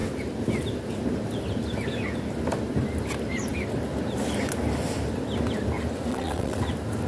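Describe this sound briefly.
Domestic hens clucking softly while they forage, with scattered short high calls over a steady low background noise.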